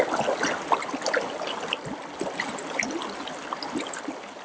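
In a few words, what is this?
stream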